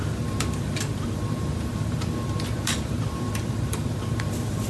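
Plastic K'nex rods and connectors clicking as red rods are unclipped and a decorative sign piece is swung upright: a handful of sharp, separate clicks, the loudest about three seconds in, over a faint steady hum.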